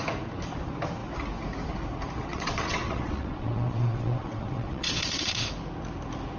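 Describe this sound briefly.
Scattered clicks and knocks of plastic and metal copier parts being handled during disassembly.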